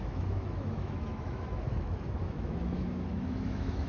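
Steady low rumble of heavy vehicles beneath a steel elevated railway, with a faint engine or motor tone that rises slightly about two and a half seconds in.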